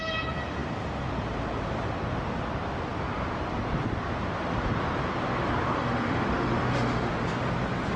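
A short, high-pitched horn toot lasting about half a second, then the steady running of an approaching 2TE116 diesel locomotive, its V16 diesel engine slowly growing louder, with a few clicks near the end.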